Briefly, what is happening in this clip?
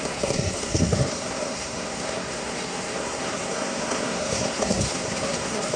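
Dyson cordless stick vacuum running, its bare wand sucking up clumps of lint and debris from carpet: a steady motor whine with rapid clicks and rattles as bits are drawn through the tube.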